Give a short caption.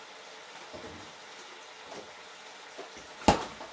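Kitchen clatter of dishes and utensils being handled.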